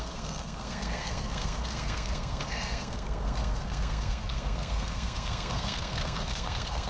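Bicycle tyres rolling over an unpaved dirt path, a steady crackling crunch with many small clicks, and wind rumbling on the microphone.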